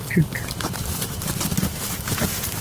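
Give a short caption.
Several goats trotting over a forest path, their hooves and snapping twigs making many quick, irregular clicks and crackles.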